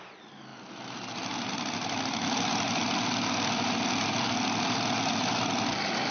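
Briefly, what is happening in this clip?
Super modified pulling tractors, each powered by several supercharged engines, running hard while pulling the sled, their engine note wavering in pitch.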